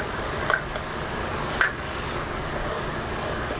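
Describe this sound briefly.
Scattered light clicks and taps of a plastic catch cup and acrylic enclosure lid being handled, over a steady low background hum.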